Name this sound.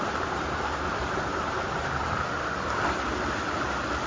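stream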